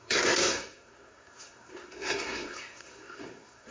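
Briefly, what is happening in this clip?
Water splashing in two short gushes.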